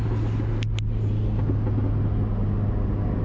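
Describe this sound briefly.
Turbocharged Honda H22A four-cylinder engine heard from inside the cabin, cruising steadily at about 3,000 rpm on light throttle.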